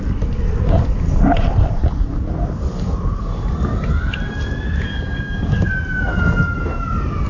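A siren wails once, its pitch rising and then slowly falling back over about five seconds, starting about three seconds in. Before it come a few soft rustles from handling, over a steady low rumble.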